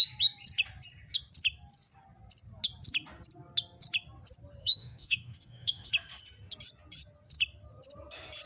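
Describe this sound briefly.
Male Van Hasselt's sunbird (kolibri ninja) singing.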